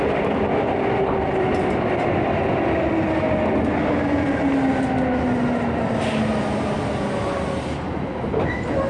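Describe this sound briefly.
Hokuso Railway 9000-series subway train running in a tunnel, heard from inside the car: wheel and running noise under a motor whine of several pitches that falls steadily as the train brakes into a station.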